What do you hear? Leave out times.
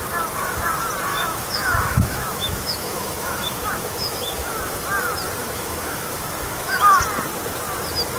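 Carrion crows calling faintly from their rooftop roost.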